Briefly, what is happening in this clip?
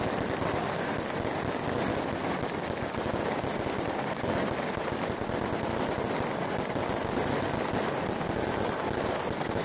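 A fireworks display: aerial shells bursting and firecrackers going off in a continuous, dense crackle of rapid pops and bangs that never lets up.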